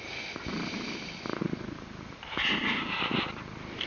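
Domestic cat purring close to the microphone, the purr rising and falling in pulses with its breathing. A louder airy, breathy stretch joins it in the second half.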